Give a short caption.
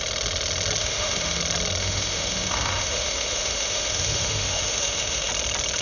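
An engine running steadily with a fast, even beat.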